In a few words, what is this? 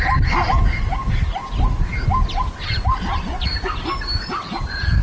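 animal call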